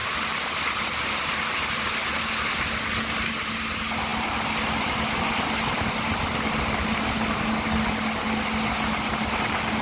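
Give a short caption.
Yamaha VX1100 jet ski's four-stroke engine running steadily at towing speed, mixed with the rush and spray of its wake.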